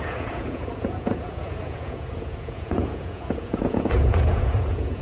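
Aerial fireworks shells bursting: a few scattered sharp bangs, then a cluster of bangs with a loud, deep rumbling boom about four seconds in.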